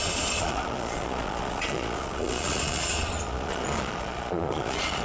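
A firefighter's turnout gear and SCBA harness rustling and rubbing as he refastens the straps and moves, with a short knock about four and a half seconds in.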